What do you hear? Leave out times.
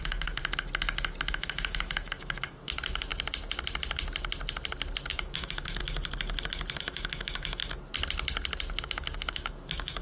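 Fast typing on a mechanical keyboard with light tactile switches, heard as a quiet, rapid run of key clacks. It comes in several takes split by brief pauses, moving from stock Cotton Candy switches to lubed Akko Ocean Blue switches to lubed Cotton Candy switches.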